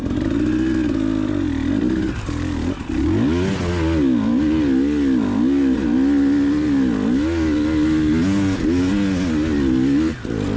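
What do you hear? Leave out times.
KTM 300 XC two-stroke dirt bike engine being ridden, revving up and down constantly.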